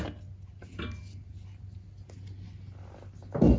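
Tool-handling knocks as a steel bearing race and driver are set onto a crankshaft bearing sleeve in an aluminium engine case: a light click near the start, a fainter one about half a second in, and a heavy thump near the end.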